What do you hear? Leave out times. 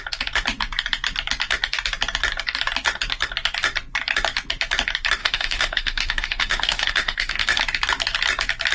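Typing on a KBD67 MKii mechanical keyboard with a brass plate, Invyr Holy Panda tactile switches lubed with Tribosys 3204, and GMK keycaps.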